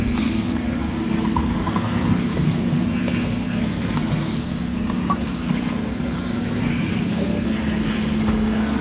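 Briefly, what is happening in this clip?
A steady chorus of insects in woodland, one high, unbroken trill.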